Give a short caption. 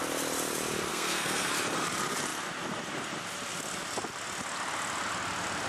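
Narrow-gauge diesel railcars coupled in multiple, their engines running steadily as the train moves off.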